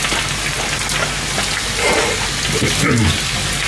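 Oil sizzling and crackling in a hot wok while a silicone spatula scrapes loose cabbage shreds across the pan. A short, louder sound with a wavering pitch comes about three seconds in.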